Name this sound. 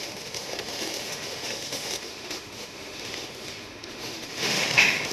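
footsteps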